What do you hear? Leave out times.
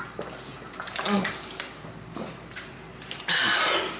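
Two people gulping cold water from thin plastic water bottles, the bottles crinkling and crackling as they are squeezed.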